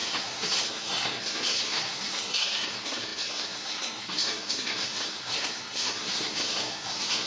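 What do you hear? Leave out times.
Full-automatic biscuit cartoning machine running: a continuous, dense mechanical clatter of rapid clicks and knocks from its conveyors and box-forming mechanism.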